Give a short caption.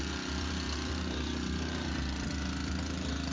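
Small engine of a portable engine-driven power unit running steadily at a constant speed, with a harsh rattling hiss over a low, pulsing hum.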